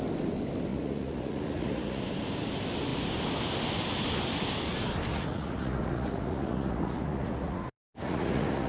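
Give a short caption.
Sea waves washing, with wind rumbling on the microphone.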